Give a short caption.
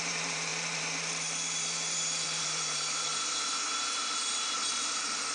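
Angle grinder with a cutting disc running and cutting slots into a thin-walled steel tube.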